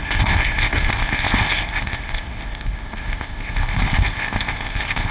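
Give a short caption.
Downhill mountain bike clattering over rough trail: a run of sharp knocks and rattles from the chain and frame as the tyres hit rocks and roots, over a low rumble of tyre and wind noise.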